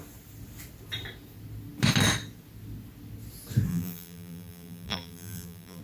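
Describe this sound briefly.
Hard plastic counterweight slabs of a scale-model crane clacking as they are stacked by hand onto the ballast.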